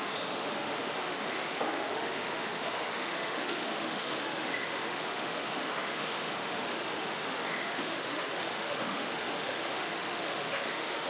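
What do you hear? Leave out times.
Bottling line running: a Kettner Crater case packer and its conveyors moving glass beer bottles from crates into cartons, a loud, steady clatter of machinery and bottles with a few sharp clicks.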